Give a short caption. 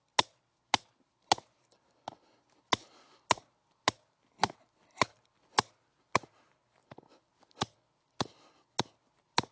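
Hammer blows on the top of a 2x2 wooden stake, driving it into the ground.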